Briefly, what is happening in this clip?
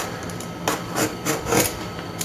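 Hand vegetable peeler scraping strips of skin off an eggplant, peeling it in stripes: faint, irregular short scrapes and clicks.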